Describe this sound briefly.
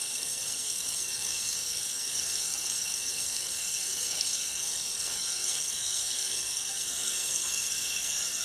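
Vertical band-knife foam cutting machine running with its blade band turning while it cuts foam sheets: a loud, steady mechanical noise with a strong high hiss.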